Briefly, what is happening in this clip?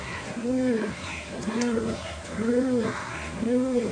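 Pigeon cooing.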